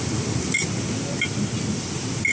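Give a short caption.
Metal cutlery clinking against tableware during a meal: about seven short, ringing clinks at irregular intervals.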